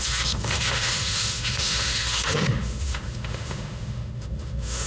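A sheet of drawing paper being slid and turned on a drawing board, rustling and scraping, with one soft thump about two and a half seconds in.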